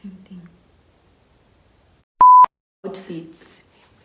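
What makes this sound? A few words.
censor bleep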